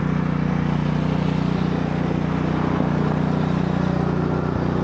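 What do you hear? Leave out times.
Sears Craftsman lawn tractor's 14 hp Kohler OHV engine running steadily as the tractor drives about.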